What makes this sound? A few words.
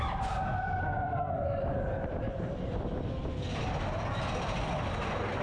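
roller coaster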